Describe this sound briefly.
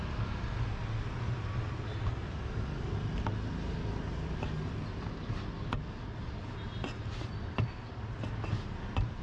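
Road traffic running steadily, a constant low rumble of passing vehicles, with a few sharp light taps standing out here and there.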